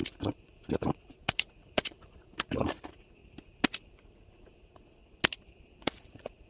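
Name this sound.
desoldering pump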